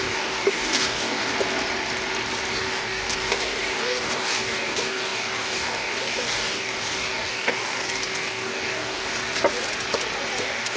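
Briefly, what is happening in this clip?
Knife chopping sundae (Korean blood sausage) and offal on a wooden cutting board.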